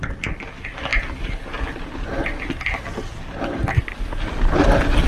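Mountain bike climbing a rocky singletrack: tyres crunching over loose gravel and rock, with scattered clicks and knocks from the bike. The rumble grows louder near the end.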